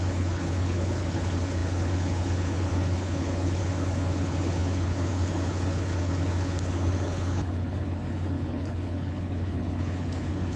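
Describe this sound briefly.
Steady low drone of shipyard machinery.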